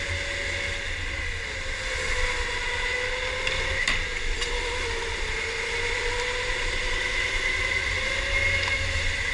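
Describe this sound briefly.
Electric go-kart motor whining onboard, its pitch rising and falling as the kart speeds up and slows through the corners, over a low rumble.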